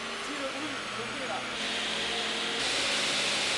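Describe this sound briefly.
Volkswagen Passat's 4.0-litre W8 engine run hard on a chassis dynamometer with a cone air filter fitted.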